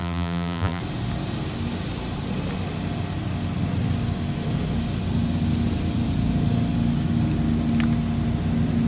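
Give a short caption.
Outdoor summer ambience.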